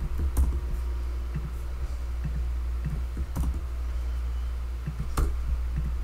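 Scattered computer mouse and keyboard clicks while editing on a computer: three sharper clicks, one under half a second in, one near the middle and one about five seconds in, with fainter ticks between, over a steady low hum.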